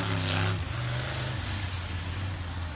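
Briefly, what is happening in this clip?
Engine of a mud-bog truck on giant tractor tyres revving hard as it churns through deep mud.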